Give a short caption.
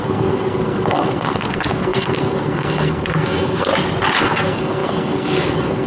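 Pages of a mail-order catalogue being turned and handled.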